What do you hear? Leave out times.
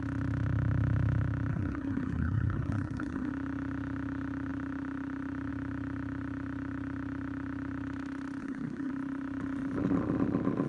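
A 4-inch subwoofer driver playing a low-frequency test tone at high cone excursion, a steady buzzing tone.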